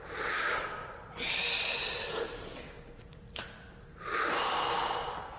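Heavy breathing from exertion during push-ups: about four loud, airy breaths, each lasting about a second.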